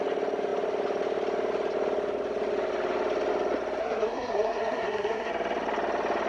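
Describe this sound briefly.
An engine running steadily at idle, a continuous even hum with a constant pitch.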